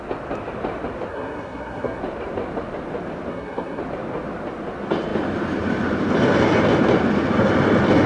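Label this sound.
train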